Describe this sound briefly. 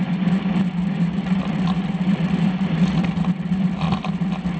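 Steady low drone of a road bicycle at racing speed, heard from a handlebar-mounted camera: wind rush and road rumble with a constant hum, broken by a few brief knocks.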